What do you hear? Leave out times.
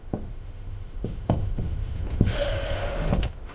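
Marker pen writing on a whiteboard.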